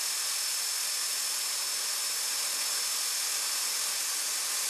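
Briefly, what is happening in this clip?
Fairchild J44 turbojet engine running at a steady speed: a loud rush of jet noise with a steady high-pitched whine over it.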